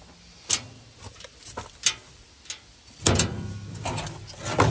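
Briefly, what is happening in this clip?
Metal truck toolbox opened and gear handled inside: clicks and jangling of metal rigging hardware among coiled climbing rope.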